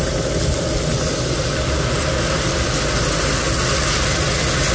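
Steady sizzling and bubbling of a flour-thickened pan sauce in a hot frying pan as wine is poured in.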